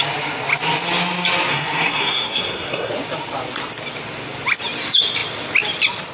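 A series of short, high-pitched chirping squeaks, each a quick rising-and-falling call, coming every half second to a second or so.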